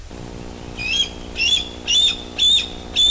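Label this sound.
bird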